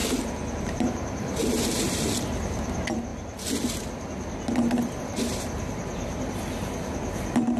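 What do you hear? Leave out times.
Eggs and a plastic bag being handled: crinkling plastic with scattered knocks and clicks as eggs are set into a glass bowl.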